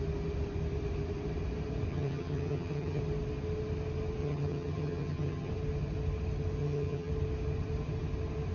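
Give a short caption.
Steady low rumble inside the cabin of an Airbus A380 with its Rolls-Royce Trent 900 engines running, with a constant hum that creeps slightly higher in pitch.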